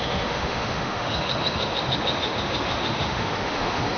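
Forest ambience with a steady background hiss, over which a bird calls a rapid run of short rising notes, about seven a second, for about two seconds starting a second in.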